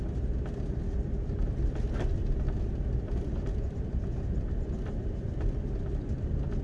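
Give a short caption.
Cabin noise inside an Airbus A330-300 airliner.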